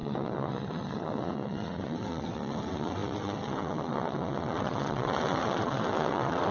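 Wind rushing over the microphone of a moving motorcycle, with the engine running underneath, slowly growing louder.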